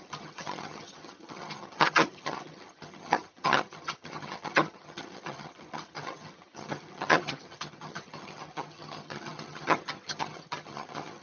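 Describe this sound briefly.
Soft, irregular rustling and brushing of a dark blue uniform's fabric as it is handled and folded, with scattered light clicks.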